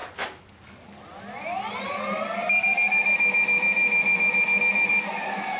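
Veteran Sherman electric unicycle's hub motor spinning the wheel free in the air in a spin test, checking that the newly fitted tire runs true. After a few clicks, its whine rises in pitch from about a second in, holds steady, then begins to fall near the end. While the wheel holds speed, a high tone pulses quickly over the whine.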